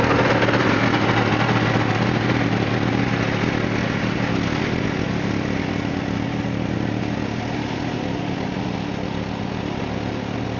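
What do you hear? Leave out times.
Self-propelled flail mower's 15-horsepower 420cc OHV engine running steadily while the mower mulches brush.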